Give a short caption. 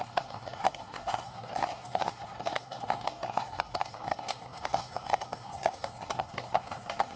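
Hooves of several carriage horses clip-clopping on an asphalt road as a line of horse-drawn carriages passes, the hoofbeats of different horses overlapping in a dense, continuous patter.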